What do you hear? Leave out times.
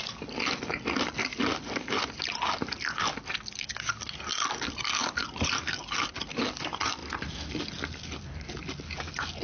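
Crisp nacho chips bitten and chewed close to the microphone: dense, sharp crunching.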